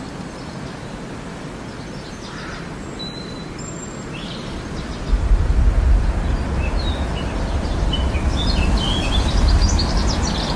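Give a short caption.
Small birds chirping and calling on and off.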